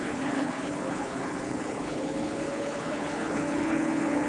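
Superbike engines, a Kawasaki and a Honda, running at high revs as two racing motorcycles go through a corner, a steady buzzing engine note that shifts in pitch a little as they go.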